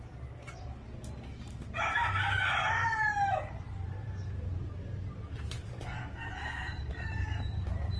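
A rooster crowing once, a long call of about a second and a half that falls in pitch at the end, then a fainter second crow a few seconds later. A few light clicks of food packaging being handled.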